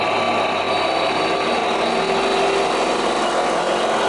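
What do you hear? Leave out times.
Model vibrating screen (gravel shaker) running.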